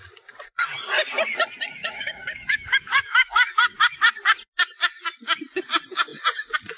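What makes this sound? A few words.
laughter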